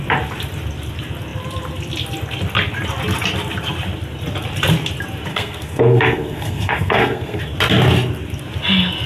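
Tap water running into a kitchen sink while pieces of raw pork are washed by hand, with scattered knocks and splashes as the meat is handled in the basin.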